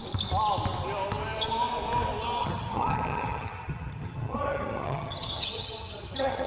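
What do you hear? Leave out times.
Live sound of an indoor basketball game: a basketball bouncing on the hardwood court, with players' indistinct shouts echoing in the gym.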